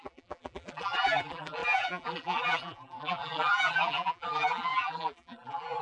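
A flock of white domestic geese honking continuously, many calls overlapping. A quick run of sharp clicks comes in the first second.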